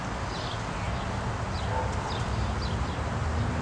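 Outdoor ambience: a steady low rumble with faint, short high chirps from small birds about once a second.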